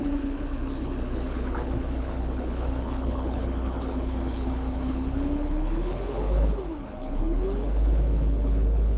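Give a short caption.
Garbage truck's Cummins L10 diesel engine running.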